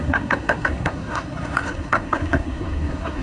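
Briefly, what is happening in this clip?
Knocks and clicks of a plastic groundbait bucket and a bait riddle being handled and set down.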